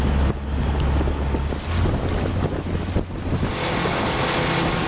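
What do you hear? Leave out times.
Small boat's outboard motor running.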